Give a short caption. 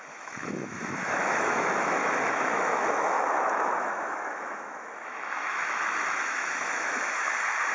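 Small waves breaking and washing up over a pebble beach, the surf swelling in about three surges.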